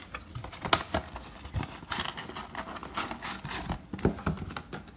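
Hands opening cardboard trading-card boxes and pulling out the wrapped card packs: a busy run of irregular rustles, crinkles and small knocks.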